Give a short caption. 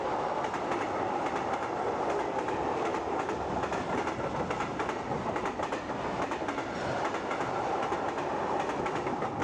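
A MÁV class 628 (M62) diesel locomotive hauling a freight train, its engine rumble growing louder as it approaches.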